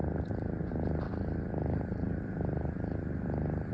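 Tabby kittens purring, a steady rumble that comes in alternating stretches with each breath in and out.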